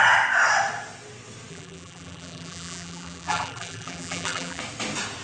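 A loud, short burst of sound in the first second, then a spoon scraping and knocking through chopped vegetables in a plastic mixing bowl, several times in the second half.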